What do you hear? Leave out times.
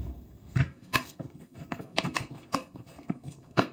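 Spoon stirring a thin sauce of chopped green onion in a small stainless steel bowl, with quick, irregular clicks and scrapes against the metal.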